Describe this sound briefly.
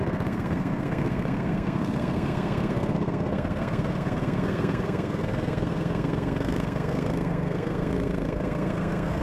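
Mini bike engines running as a group rides along, loud and continuous.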